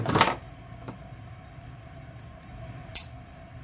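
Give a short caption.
Hands handling paper, lace and other craft materials on a tabletop, making a few scattered knocks and taps over a steady faint hum.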